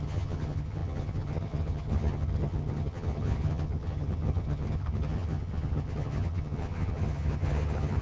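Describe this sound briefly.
Inside the cabin of an Emirates Airbus A380 on its takeoff roll: a loud, steady rumble from the runway and the Engine Alliance GP7200 engines at takeoff thrust.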